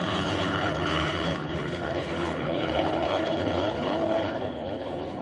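A pack of motocross dirt bikes racing, many engines revving up and down over one another.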